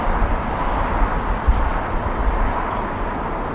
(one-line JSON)
{"title": "Rye VIC, Australia - Spring Day", "date": "2014-10-03 13:00:00", "description": "Birds singing and cars passing in a secluded area behind some trees, near the beach.\nZoom H4n", "latitude": "-38.37", "longitude": "144.79", "altitude": "9", "timezone": "Australia/Melbourne"}